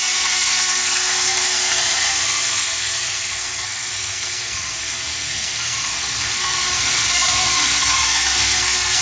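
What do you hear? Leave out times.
Running noise of a Baird 16-station transfer press and its vibratory bowl feeder forming 9x19 mm pistol cases: a steady, loud mechanical hiss over a low hum.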